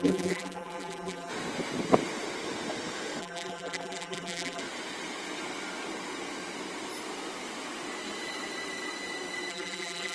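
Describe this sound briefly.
Great Northern Class 387 electric multiple unit rolling past.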